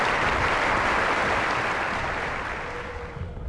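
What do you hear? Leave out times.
Concert audience applauding.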